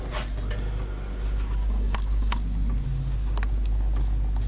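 A few light, scattered clicks and taps from a plastic multimeter being set down and positioned, over a steady low hum.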